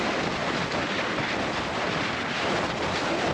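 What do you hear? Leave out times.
Wind buffeting the microphone of a helmet-mounted camera during a fast mountain-bike descent, mixed with the tyres rolling over dirt and leaves and the bike rattling over the rough trail. The noise is loud and continuous.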